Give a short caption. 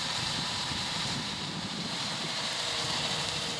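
John Deere 6250R tractor's six-cylinder diesel engine working under load, pulling a six-furrow Lemken plough through stubble, with heavy wind rumble on the microphone.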